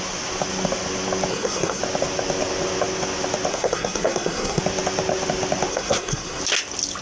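Transmission fluid dripping from a 2015 Chevrolet Tahoe's transmission into a drain pan, a quick irregular patter of drops as the pan and filter come off. Two sharp knocks a little after six seconds in.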